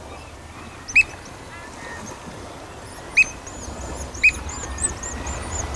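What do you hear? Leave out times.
Seabird calls.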